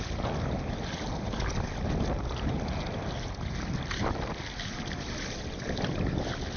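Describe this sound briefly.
Wind buffeting the microphone over water sloshing and splashing around a kayak.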